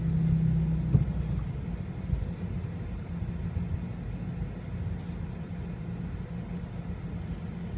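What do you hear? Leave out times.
Car engine and road noise heard from inside the cabin while driving.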